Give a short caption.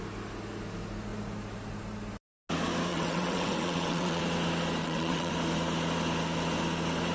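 Duomatic track tamping (packing) machine running, its diesel engine giving a steady hum.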